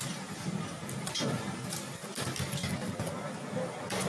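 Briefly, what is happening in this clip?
Computer keyboard typing: faint, irregular keystrokes.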